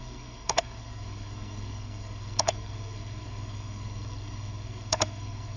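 Three computer mouse clicks, each a quick press-and-release pair of snaps, about two seconds apart, over a faint steady low hum.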